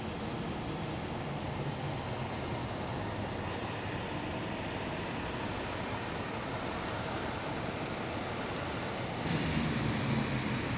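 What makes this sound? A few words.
rain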